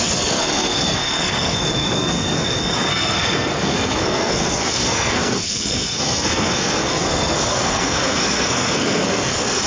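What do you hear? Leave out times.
Steady rushing hiss of a zip-line ride: wind over the microphone and the trolley's pulleys running along the steel cable.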